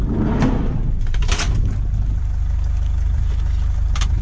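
Scrapped computer parts knocked and clattered while being handled: a few sharp knocks, with a longer clatter about one and a half seconds in, over a steady low rumble.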